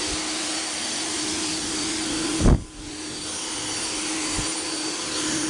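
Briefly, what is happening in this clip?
Cold-fog (ULV) generator's blower motor running steadily, a loud whooshing hiss as it sprays insecticide mist.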